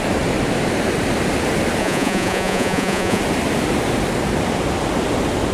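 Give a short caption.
Steady rushing of the Saraswati, a mountain river flowing past.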